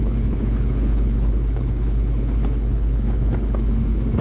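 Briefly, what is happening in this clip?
Motorcycle riding at steady road speed: a steady engine drone with wind and road noise over a camera mounted on the bike.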